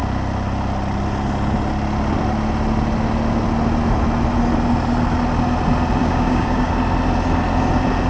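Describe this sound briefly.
BMW R 1200 GS Adventure motorcycle's flat-twin engine running at low road speed under wind and road noise.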